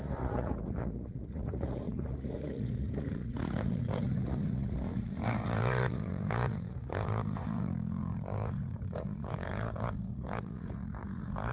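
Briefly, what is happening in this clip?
Welsh Pit Bike 190cc four-stroke pit bike engine running hard, the revs rising and falling as it is ridden along a dirt track.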